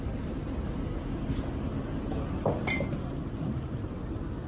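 Glass bottles clinking as they are handled: a quick double clink about three seconds in, with a short ringing tone, over a steady background hum.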